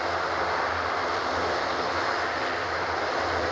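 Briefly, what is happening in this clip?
Airbus A400M Atlas's four TP400 turboprop engines running with propellers turning as the aircraft taxis slowly. The sound is a steady, even drone: a deep hum under a broad rushing hiss.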